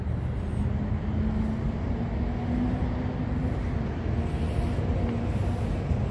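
Street traffic: a motor vehicle's engine hum that holds steady for several seconds and then fades, over a continuous low rumble.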